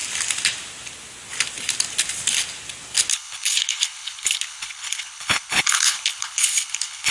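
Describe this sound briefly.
A kitten pawing and dragging a plastic ballpoint pen across a woven floor mat: scattered faint scratches and light clicks of claws and pen on the mat.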